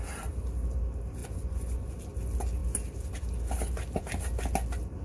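A utensil stirring and scraping soft compound butter (butter with parmesan, chives and garlic) in a small stainless steel bowl, with scattered light clicks of the utensil against the metal.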